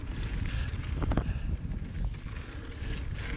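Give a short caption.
Wind buffeting the microphone of a mountain bike's onboard camera, with scattered knocks and rattles from the bike on the trail.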